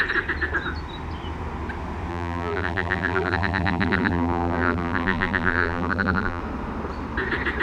workum: suderséleane - the city, the country & me: frogs
the city, the country & me: june 25, 2015